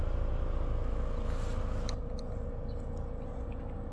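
Steady low hum with a faint steady higher tone underneath a light hiss that fades about halfway through.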